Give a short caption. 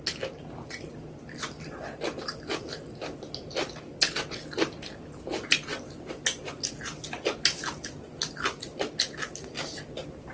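Close-miked eating by hand: chewing and mouth smacks, mixed with fingers squishing and pressing rice and egg curry on a plate, in a steady stream of small wet clicks.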